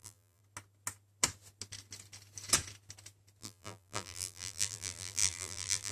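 Small metallic clicks and taps from a screwdriver and screw on the metal drive bracket inside an opened MacBook Pro, spaced out at first; from about four seconds in, a denser scratchy rustling of hands handling the bracket and drive.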